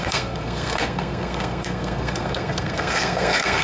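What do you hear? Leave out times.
Unboxing handling of a USB charging hub's cardboard box, paper insert and plastic tray with wrapped cable.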